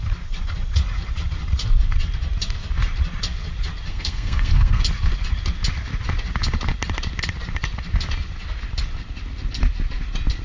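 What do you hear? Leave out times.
GWR 2800-class 2-8-0 goods steam locomotive 2857 passing slowly with a train of coaches: a low rumble with a steady run of clicks and knocks from the wheels and motion.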